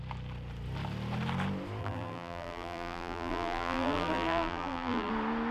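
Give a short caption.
Porsche 718 Cayman GTS 4.0's naturally aspirated 4.0-litre flat-six pulling away and accelerating hard, the engine note rising.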